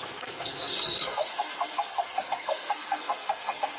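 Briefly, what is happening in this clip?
Chickens clucking.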